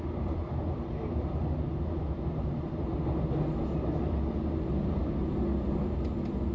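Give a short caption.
London Underground District line train running at speed, heard from inside the carriage.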